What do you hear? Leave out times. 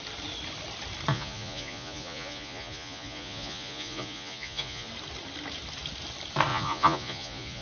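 Pieces of porcupine meat sizzling on a charcoal grill, a steady hiss with a crackling fire under it. A few sharp clacks.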